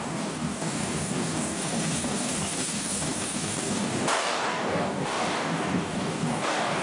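Correfoc fireworks: a continuous loud fizzing and crackling of spark-spraying fireworks, with a sudden louder burst about four seconds in and another near the end.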